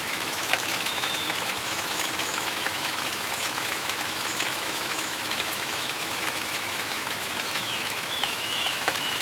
Soundscapes > Nature
Gewitter und Landregen - Steady Rain and Thunder
Once again a new recording of a steady rain with some nice thunder growling in the background. Recorded with a Zoom H2 essential.